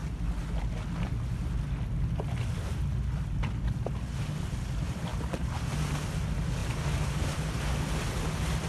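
Motorboat under way: a steady low rumble of the running boat and wind buffeting the microphone, over water rushing and splashing along the hull.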